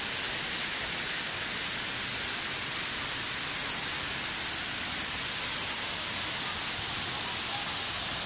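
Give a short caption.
Waterfall rushing over rock ledges, a steady noise that grows gradually louder, with a steady high hiss above it throughout.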